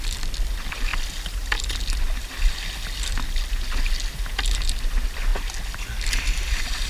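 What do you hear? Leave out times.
Stand-up paddleboard paddle strokes.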